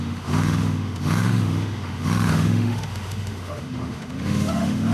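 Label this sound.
car engine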